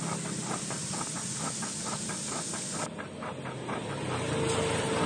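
Steady hissing noise with a low engine-like running sound underneath, like a motor idling. The high hiss thins out about two and a half seconds in.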